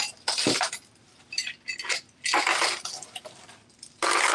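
Costume jewelry clinking and rattling as it is handled, in a few short bursts. A louder crinkling rustle of packaging starts near the end.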